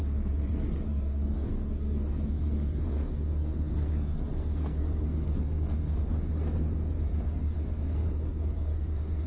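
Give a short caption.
Sport-touring motorcycle cruising at a steady pace as heard from onboard, with a deep, steady engine drone and road and air noise over it.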